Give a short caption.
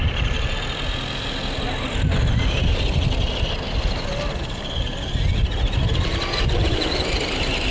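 Traxxas Skully RC monster truck driving on ice, its motor whining and repeatedly rising and falling in pitch with the throttle, over a rough low rumble.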